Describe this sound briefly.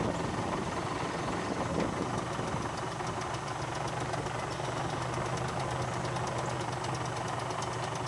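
Small boat's outboard motor running steadily at low, idling speed.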